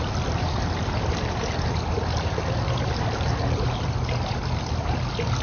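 Garden fountain's water running and splashing steadily, faint.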